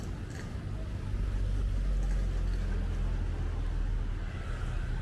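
Street traffic: a motor vehicle's low engine rumble swells about a second in, holds, then eases off near the end as it passes.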